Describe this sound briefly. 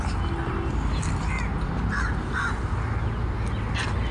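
Birds calling on and off in the surrounding trees, many short calls scattered throughout, faint over a low steady outdoor rumble.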